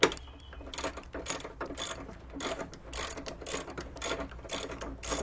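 Socket ratchet wrench clicking in repeated back-and-forth strokes, about two a second, as it backs off a nut.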